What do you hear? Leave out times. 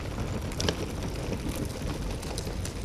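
Landing-gear wheels of a large model airliner rolling over rough asphalt as it is towed by hand.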